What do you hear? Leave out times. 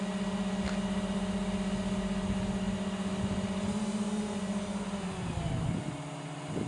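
Truck-mounted crane's diesel engine running steadily at raised speed while holding a suspended load.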